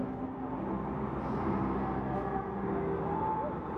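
Live piano ballad with a sung vocal, heard through outdoor concert speakers from within the crowd, under a steady wash of crowd noise and low rumble.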